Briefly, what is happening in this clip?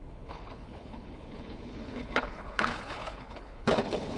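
Skateboard wheels rolling on rough concrete, with sharp clacks of the board popping and landing.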